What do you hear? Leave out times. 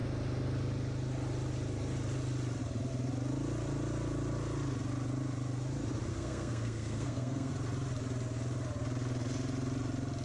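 ATV engine running at low trail speed, its pitch rising and falling a little with the throttle.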